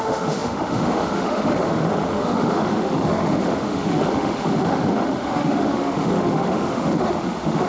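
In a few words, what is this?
freight train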